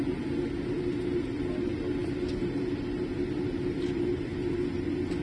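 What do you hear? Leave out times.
Boeing 787-8 landing rollout heard from inside the cabin.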